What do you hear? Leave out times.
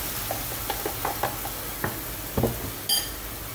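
Chopped food sizzling in a frying pan over a gas flame.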